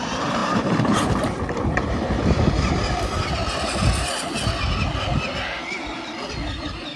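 Children's battery-powered ride-on toy quad driving over grass, its electric motor and gearbox running with an uneven, rough rumble.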